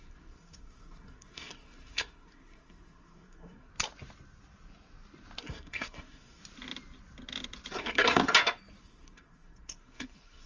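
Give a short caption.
Potting soil being worked around an azalea's roots in a shallow pot by hand and with a metal tool: scattered scrapes, clicks and gritty rustling.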